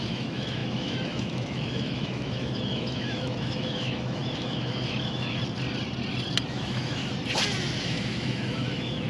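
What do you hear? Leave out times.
Many birds calling at once, a dense overlapping chorus of short chirps, over a steady low hum. A few sharp clicks stand out.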